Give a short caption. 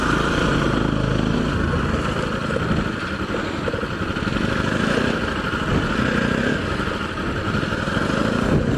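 Motorcycle engine running at low speed as the bike is ridden slowly over a rough, rocky dirt track, under a steady rushing noise.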